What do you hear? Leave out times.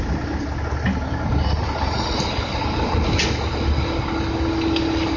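Kobelco 135SR excavator's diesel engine running under hydraulic load, its tone wavering as the machine digs and swings.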